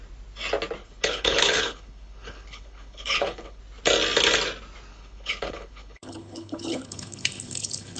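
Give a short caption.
Steel pet bowls clattering and scraping on a wooden floor in a series of short bursts.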